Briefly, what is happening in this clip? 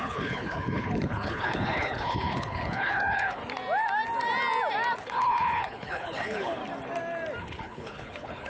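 Spectators and teammates shouting and cheering encouragement to runners.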